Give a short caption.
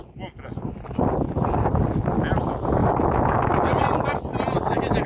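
Wind on the microphone with indistinct voices talking.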